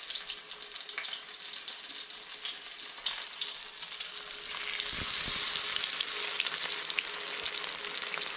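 Masala-coated fish pieces sizzling and crackling as they shallow-fry in a small pool of hot oil in a kadai. The sizzle grows louder about four and a half seconds in as more pieces go in, with a soft low knock at about the same moment.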